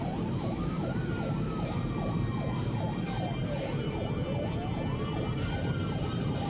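Paramedic response car's siren wailing, a slow rise and fall about every four and a half seconds with a rapid warble over it, above steady engine and road noise.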